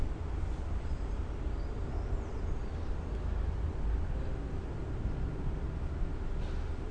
Biblioteca da Universidade Federal do Recôncavo da Bahia- 44380-000 - Biblioteca da UFRB em um sábado
Captação feita com base da disciplina de Som da Docente Marina Mapurunga, professora da Universidade Federal do Recôncavo da Bahia, Campus Centro de Artes Humanidades e Letras. Curso Cinema & Audiovisual. CAPTAÇÃO FOI FEITA COM UM PCM DR 50, na Biblioteca UNIVERSITÁRIA EM CRUZ DAS ALMAS-BAHIA
Bahia, Brazil, 8 March 2014, 11:17